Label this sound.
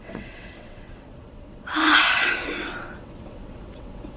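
breath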